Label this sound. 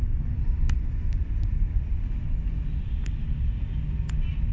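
bus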